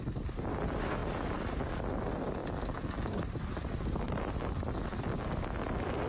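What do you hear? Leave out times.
Wind rushing over the microphone of a skier going down a piste, mixed with the hiss and scrape of skis on snow.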